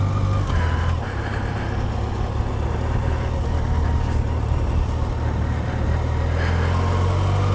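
Motorcycle engine running steadily while riding, heard from the bike, its pitch rising near the end as it speeds up.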